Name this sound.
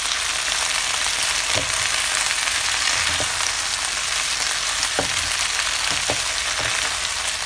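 frying pan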